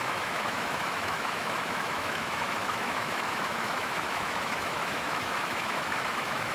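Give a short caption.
Small cascade of water pouring from a stone bank into a shallow, clear stream: steady splashing and rushing water, unchanging throughout.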